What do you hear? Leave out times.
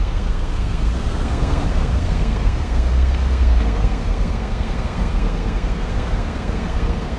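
Road traffic on a wet road, led by a diesel double-decker bus, a Dennis Trident 2, pulling round a roundabout.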